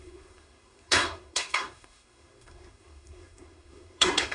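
Diagonal cutters biting on the steel rivets of a rusty knife's tang: two sharp metallic snaps about three seconds apart, the first followed by a couple of smaller clicks.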